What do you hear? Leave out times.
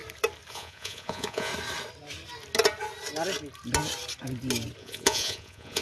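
A wooden spatula stirring and scraping through hot rice in a large aluminium pot, with repeated sharp clacks against the metal and a sizzle from the steaming food.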